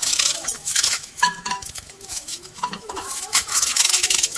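Kitchen knife scraping and clicking against the inside of a coconut shell as the flesh, loosened by heating the shell, is pried away in pieces. A few brief ringing clinks, the loudest about one and a half seconds in.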